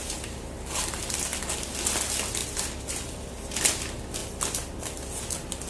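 Florist's wrapping paper around a flower bouquet crinkling and rustling in irregular bursts as it is handled, with a sharper crinkle about three and a half seconds in.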